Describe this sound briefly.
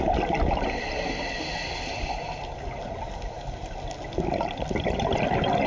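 Scuba regulator exhaust bubbles gurgling and rushing, heard underwater.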